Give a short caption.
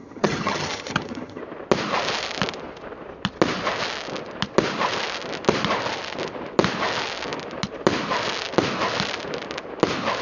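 Piroff 'Ivanhoe' 200-shot, 1-inch consumer fireworks cake firing continuously.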